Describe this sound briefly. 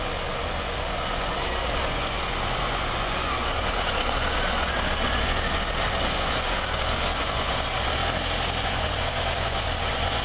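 John Deere 6410 tractor's four-cylinder turbo diesel engine running steadily as the tractor drives around in a circle.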